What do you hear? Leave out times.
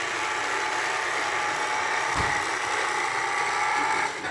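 Battery-powered toy garbage truck's small electric motor and gears whirring steadily as it drives across a wooden floor.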